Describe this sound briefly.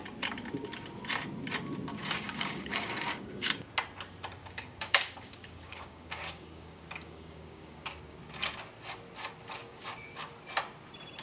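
Irregular light clicks and taps of metal tools and small bike parts being handled while a mountain bike's stem is fitted and its bolts are turned with a hex key, over a low steady hum.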